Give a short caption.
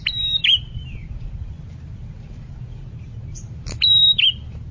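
Prenjak (prinia) in a cage calling loudly: four short bursts of sharp, piercing high notes, each ending in a quick downward-sliding whistle, coming in two pairs.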